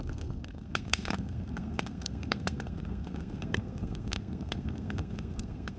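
Wood fire crackling: irregular sharp pops and snaps over a low steady rumble, with one louder snap about a second in.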